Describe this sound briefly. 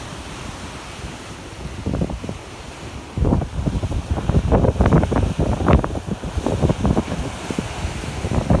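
Ocean surf washing and breaking against a rocky shore, with wind buffeting the microphone in irregular low gusts.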